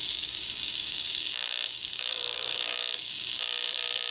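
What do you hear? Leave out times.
Small 8-ohm speaker driven by a breadboarded LM741 and LM386 op-amp amplifier, buzzing loudly with stray noise picked up through its input lead clipped to a pair of tweezers, a sign of the unshielded circuit's long leads.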